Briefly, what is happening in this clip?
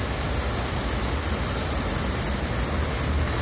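Wire-feed (MIG) welding on the steel corner of a Caterpillar D8 dozer blade: a steady hiss of the welding arc, broken by a few short pauses.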